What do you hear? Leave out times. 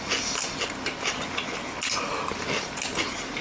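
Close-miked biting and chewing of breaded fried shrimp cutlet: crisp crunches of the coating between quieter chewing.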